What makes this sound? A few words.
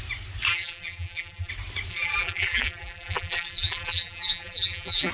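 bird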